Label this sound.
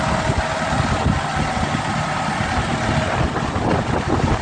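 backhoe loader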